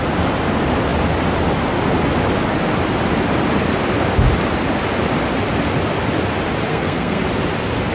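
Rushing water of a rocky mountain river pouring over rapids, a steady even rush, with one brief low bump about halfway through.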